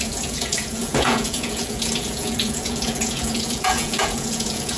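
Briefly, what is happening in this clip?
Water running steadily from a tap into a stainless steel sink, with a few sharp knocks and clatters now and then.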